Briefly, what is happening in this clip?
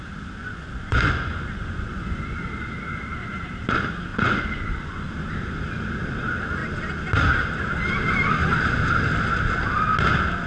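Distant aerial fireworks shells bursting.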